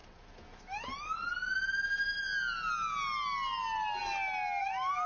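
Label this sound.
police siren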